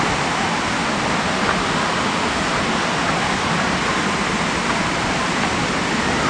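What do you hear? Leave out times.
Steady rush of a waterfall's falling water: an even, unbroken noise.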